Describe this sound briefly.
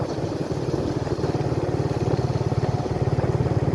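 Motorcycle riding along a paved road at a steady pace.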